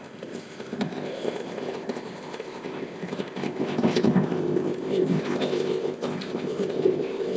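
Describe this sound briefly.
Electric wheelchair drive motors and gearboxes whining as a small remote-controlled plow vehicle drives and pushes snow.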